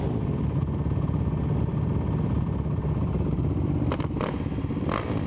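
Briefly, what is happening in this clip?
Race quad engines idling at a motocross start gate, a steady loud running, with short sharp clicks and knocks scattered through it.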